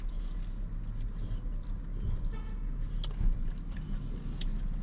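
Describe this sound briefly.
Wet mouth sounds of a man eating a sauced chicken wing: scattered short smacks and chewing clicks, over a steady low rumble.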